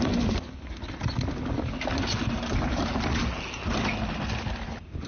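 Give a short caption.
Mountain bikes rolling over a rough dirt forest trail, in three spells of rattling, knocking and rushing noise.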